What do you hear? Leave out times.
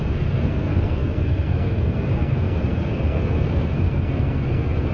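Porsche 997 Carrera S's flat-six engine and road noise heard from inside the cabin while lapping the track under steady throttle.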